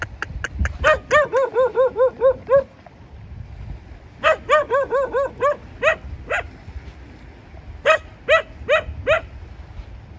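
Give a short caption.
A dog barking in bouts: single sharp barks and quick runs of barks strung closely together, several times over.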